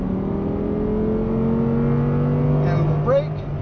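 Audi R8's V10 engine accelerating hard under full throttle, heard from inside the cabin, its pitch rising steadily as the car gathers speed out of a corner.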